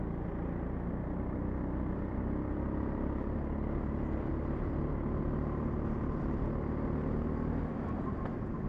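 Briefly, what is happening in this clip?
Go-kart engine running hard through a lap, heard from the kart itself.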